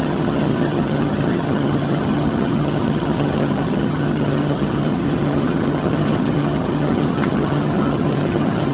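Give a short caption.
Steady loud roar of a Boeing 737-700's CFM56 turbofan engines and rushing air, heard inside the passenger cabin during the climb after takeoff.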